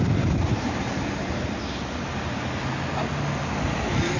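Road traffic on a city street. A vehicle passing close by fades out in the first second, then a steady low hum of traffic follows.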